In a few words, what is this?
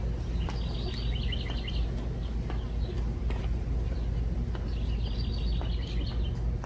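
bird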